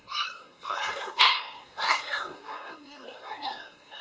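Puppy whining and yapping, a string of short high cries that rise and fall, the loudest about one and a half seconds in, as it begs to be lifted onto the bed.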